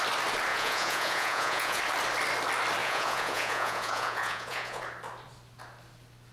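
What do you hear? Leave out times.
The last violin and piano note dies away.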